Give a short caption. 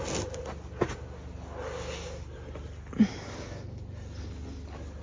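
A boulderer climbing.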